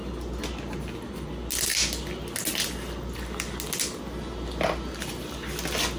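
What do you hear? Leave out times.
Crab leg shells being cracked and snapped apart, in scattered sharp cracks.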